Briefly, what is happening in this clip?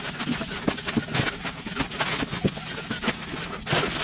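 Soft-edged grout float scraping and rubbing pre-mixed grout across a hexagon tile floor: a continuous rasping with many small clicks and a few sharper knocks.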